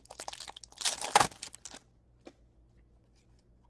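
Foil wrapper of an Upper Deck hockey card pack being torn open and crinkled by hand: a rapid crackle over the first two seconds, loudest about halfway through, then a single faint tick.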